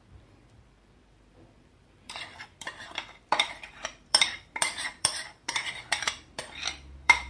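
Metal spoon scraping and clinking against a small bowl while scraping out a seasoning mixture. There is a quiet start, then an uneven run of clinks and scrapes, two or three a second, for the rest of the time.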